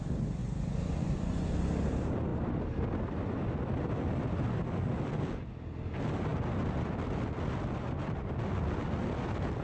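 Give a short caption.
Riding noise of a small motor scooter.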